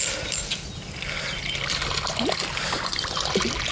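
Water splashing and trickling as a small catfish is reeled in on a light spinning reel, with scattered soft clicks from the reel.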